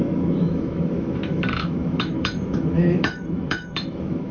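Blacksmith's hammer striking hot round steel bar over the horn of an anvil, drawing the bar out thinner. The sharp ringing blows begin about a second in and come about two a second over a steady background hum.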